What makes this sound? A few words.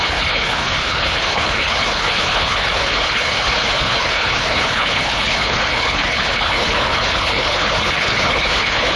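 tractor engine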